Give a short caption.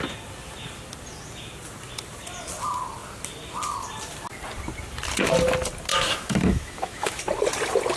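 Water poured from a plastic scoop over raw chicken legs and potatoes in a steel basin of water, splashing as they are rinsed and rubbed by hand.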